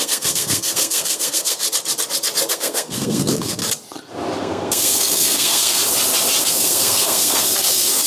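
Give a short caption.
Hand sanding of a cured polyester resin and glass-mat repair on a bonnet edge, quick back-and-forth rubbing strokes.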